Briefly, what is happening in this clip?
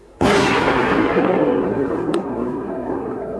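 Pyroco 50mm single-shot firework: a loud bang as the lift charge fires.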